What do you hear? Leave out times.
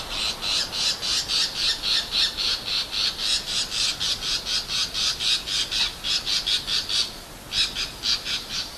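Male bull-headed shrike giving its shrill autumn territorial "high call".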